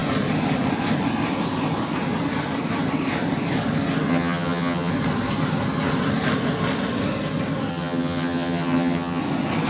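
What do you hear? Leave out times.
Handheld butane torch burning with a steady, even hiss, played over wet acrylic pour paint to pop surface bubbles and bring up cells.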